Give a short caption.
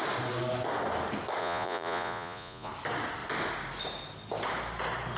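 Table tennis rallies: the ball clicking back and forth off the bats and the table in quick succession, in two or three runs separated by short lulls.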